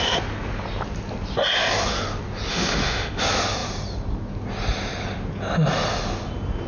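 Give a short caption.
A man breathing heavily and unevenly in a run of noisy breaths, with three louder, sharper breaths standing out.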